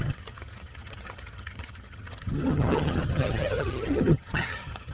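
A man's drawn-out, wordless vocal noise about two seconds long, its pitch rising and then wavering up and down, over faint rain pattering on a tent fly. A brief low thump sounds just after the start.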